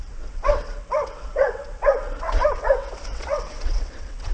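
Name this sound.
dog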